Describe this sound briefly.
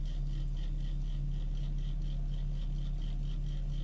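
Heavy mobile crane's diesel engine running steadily with a constant low hum.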